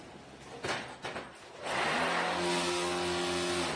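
An automatic concrete brick-making machine cycling. A motor's steady hum cuts off at the start, a few metal clanks follow, then the hum starts again about two seconds in, with a hiss over it, and stops near the end.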